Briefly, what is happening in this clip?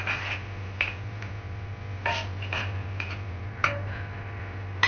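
Spatula clicking and scraping against a wok as chicken feet, pork and mushrooms in sauce are stir-fried: about a dozen sharp, irregular clicks over a steady low hum.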